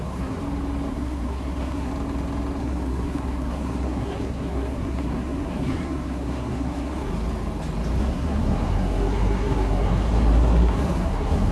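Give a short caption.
Inside a Scania OmniCity city bus in service: the engine runs with a low rumble under knocks and rattles of the body.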